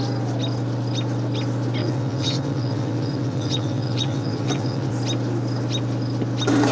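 A steady low electrical-sounding hum, with short high chirps repeating about twice a second over it.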